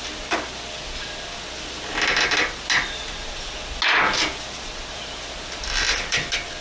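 A hand tool pressing rubber spline and screen mesh into the channel of a window screen frame: a series of short scrapes and clicks, the loudest about halfway through.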